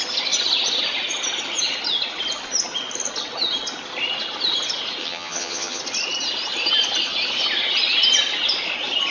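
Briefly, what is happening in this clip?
Songbirds chirping and singing busily throughout, over the steady splashing of a small forest stream pouring over a little drop into a pool.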